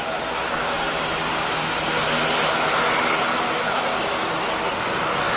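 Aircraft engines running with a steady, loud drone that carries a layered hum of steady tones.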